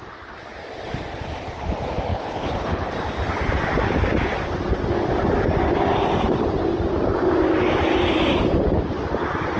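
Wind buffeting the microphone, a rumbling rush that dips about half a second in and then builds up again. A faint steady drone sits underneath in the second half.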